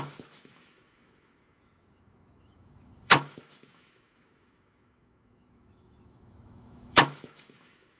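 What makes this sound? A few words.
rifle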